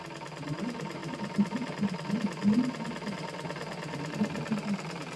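Black treadle sewing machine running steadily, its needle stitching cloth with a rapid, even clatter.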